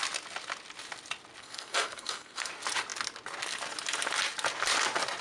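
Yellow padded bubble-mailer envelope being cut and pulled open by hand: irregular crinkling and rustling of the paper and plastic, with a few sharp crackles.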